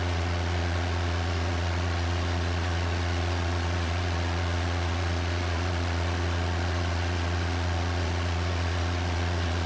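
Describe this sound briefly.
Lincoln Ranger 300 DLX engine-driven welder running.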